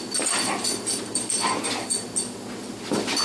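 A pit bull's paws and claws scuffing and thumping on carpet in four or five short bursts as she pounces at a laser dot.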